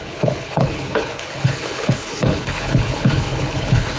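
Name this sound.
frying meat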